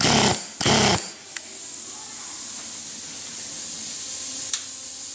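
Uryu UX-800 pneumatic nutsetter (air-powered torque tool) run free in two short bursts on the trigger, about half a second apart. A steady high hiss of escaping compressed air follows.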